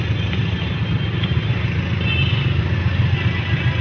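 Diesel locomotive engine idling out of sight, a steady low rumble.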